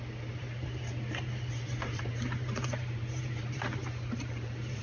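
Shrink-wrapped cardboard box being handled and turned over, its plastic wrap giving off scattered crinkles and scrapes, over a steady low hum.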